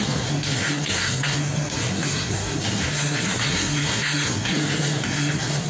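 Chalk writing on a blackboard: short scratchy strokes in irregular runs as words are written out, over a steady low hum.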